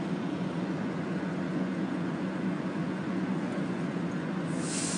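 City bus heard from inside the cabin: a steady low engine and running drone. Near the end a sudden loud hiss of released air starts over it.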